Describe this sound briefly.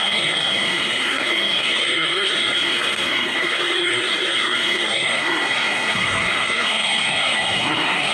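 Electric hand beater running steadily, mixing the whipped cream for mango ice cream: one even motor hum with a high whine, at a constant speed.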